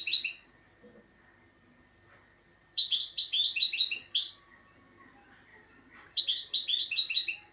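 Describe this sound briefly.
A caged European goldfinch singing.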